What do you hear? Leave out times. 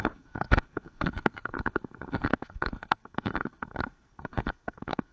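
Handling noise from a handheld camera carried at a walk.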